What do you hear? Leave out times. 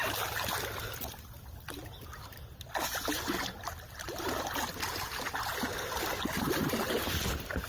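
Water of a shallow stream splashing and rushing, rising and falling in uneven surges.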